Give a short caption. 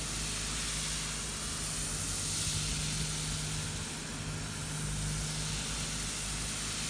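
Spray polyurethane foam gun hissing steadily as it sprays insulation foam.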